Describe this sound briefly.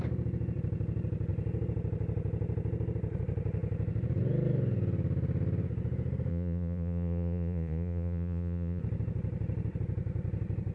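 Hyosung GV650's 650 cc V-twin engine running just after being started.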